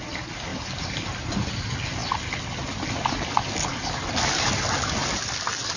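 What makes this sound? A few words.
flowing water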